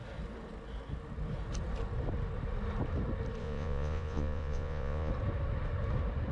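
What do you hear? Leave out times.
Wind buffeting the camera's microphone on a bicycle ride, a loud low rumble.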